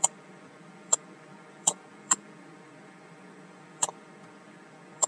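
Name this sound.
computer mouse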